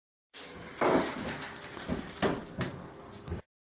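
A few knocks and clatter of objects handled on a tabletop, the loudest a sharp knock about a second in, with lighter knocks later, over faint room noise.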